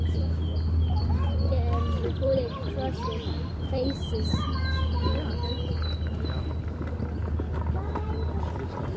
Kingston upon Thames, Canbury Gardens - Canbury Gardens
Sony PCM D100. Canbury gardens at noon. Lot of people walking, trains passing, plains and dogs - usual elements of London soundscape. Tiny amount of EQ added to cut the wind noise.
Kingston upon Thames, UK